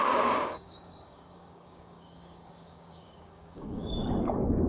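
Birds chirping in quick, repeated falling notes over an outdoor hiss that fades out about a second in. Then it goes nearly quiet with faint distant chirps, and a rushing noise swells up near the end.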